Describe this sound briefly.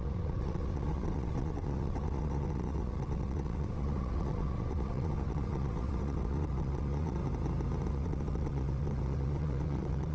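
Motorcycle engine idling just after being started.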